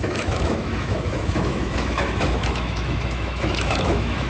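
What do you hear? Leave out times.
Automatic power-cord processing machine running, its pneumatic cylinders and grippers clacking and clicking in a quick, irregular series over a steady hum of machine noise.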